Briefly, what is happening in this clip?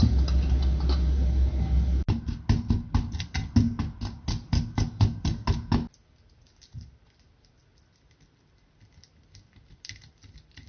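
Whisk strokes in a glass mixing bowl, beating softened butter with sugar: bouts of fast, rhythmic scraping and clinking.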